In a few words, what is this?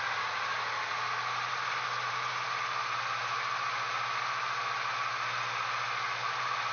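motorcycle engine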